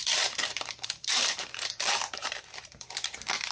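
Plastic wrapper of a Mosaic basketball card pack being torn open and crinkled by hand, in a run of short rustling bursts, the loudest about a second in.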